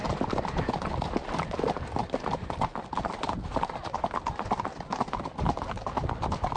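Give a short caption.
A ridden horse's hooves clip-clopping steadily along a muddy dirt track, heard up close on the horse, with indistinct voices of other riders underneath.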